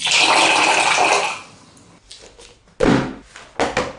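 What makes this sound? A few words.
water pouring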